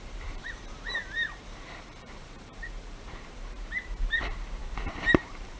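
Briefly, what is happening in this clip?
Birds giving short, repeated chirping calls, with a few sharp knocks among them.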